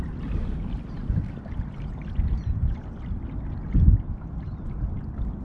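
Water trickling and lapping along a moving kayak's hull, with small drips from the paddle and a few dull low bumps, the loudest about four seconds in.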